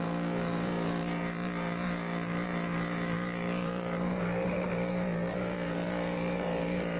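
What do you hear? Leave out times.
Homemade shaker classifier running: a repurposed tile saw motor spinning an off-centre bolt with washers, shaking a bucket sieve of sand on a plywood-topped tire. It comes on at once and runs with a loud, steady hum and vibration.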